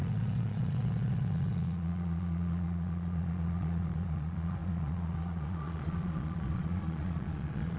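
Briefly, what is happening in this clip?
1965 Ford Galaxie 500's 351 Windsor V8, heard from inside the cabin, pulling away through the gears of its four-speed Toploader manual.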